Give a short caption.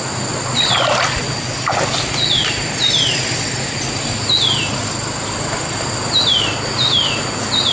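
Insects buzzing steadily at a high pitch.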